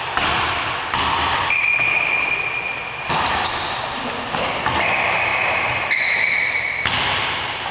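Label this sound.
basketball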